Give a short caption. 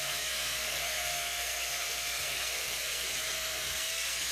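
Steady, loud machine noise from a running motor: a dense hiss with a faint whine that wavers slightly in pitch and a low hum underneath.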